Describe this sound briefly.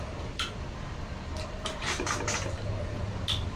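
Close-up eating sounds from people eating rice and curry with their hands: wet chewing and lip smacks as scattered short clicks.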